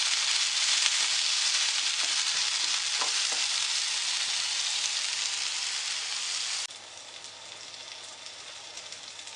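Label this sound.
frying food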